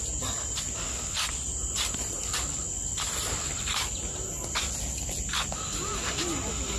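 Steady high-pitched drone of an insect chorus from the surrounding forest. Scattered sharp clicks and taps come through it, with a low rumble underneath.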